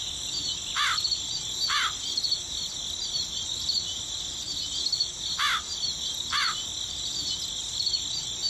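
Countryside ambience of crickets chirping steadily. Twice over, a short call sounds twice about a second apart, the pairs about four and a half seconds apart.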